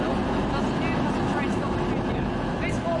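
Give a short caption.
TransPennine Express Class 185 diesel multiple unit running into the platform and drawing past.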